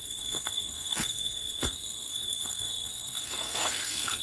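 A steady, high-pitched insect drone holding one ringing pitch, with fainter higher tones above it. Footsteps crunch on dry leaf litter about every two-thirds of a second.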